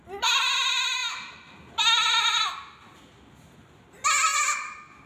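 A girl imitating a goat with her voice: three bleats with a wavering pitch, the last one shorter than the first two.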